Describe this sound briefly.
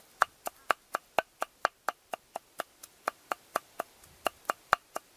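A knife chopping garlic on a round wooden chopping block.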